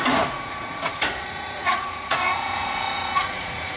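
Rice cake machine running with a steady faint hum, and about six sharp metallic clicks at irregular intervals.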